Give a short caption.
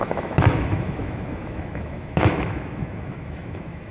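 Aerial fireworks shells bursting in a salute display.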